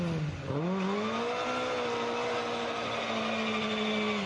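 Rally car engine revving hard: the note dips briefly about half a second in, then climbs and holds high for about three seconds before falling away near the end.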